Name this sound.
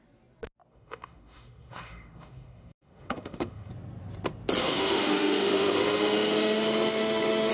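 mixer grinder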